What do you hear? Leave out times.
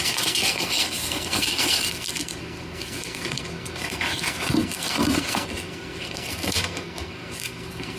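Trading card pack wrappers crinkling and tearing as packs are torn open and handled.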